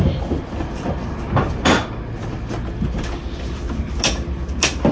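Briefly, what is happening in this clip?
Screwdriver clicking and scraping against a plastic switch wall plate and its screws as the plate screws are worked out: a string of separate sharp clicks.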